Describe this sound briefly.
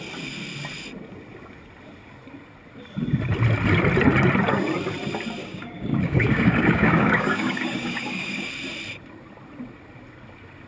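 Scuba diver's regulator exhaling underwater.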